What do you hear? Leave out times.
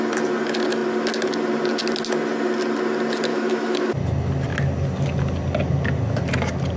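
Hard plastic toy cars being handled and turned over, with scattered sharp clicks and taps of plastic against plastic and fingers. Under them runs a steady hum that changes abruptly several times.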